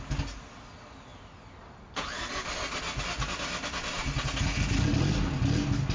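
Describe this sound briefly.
Turbocharged 4G63 four-cylinder drag car engine starting up and running.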